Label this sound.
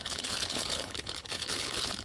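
plastic bag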